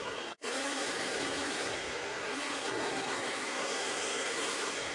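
A floor-roughening machine grinding grooves into a concrete slatted barn floor: a steady, loud whirring grind of its electric motor and grinding heads. The sound cuts out for an instant about half a second in, then carries on unchanged.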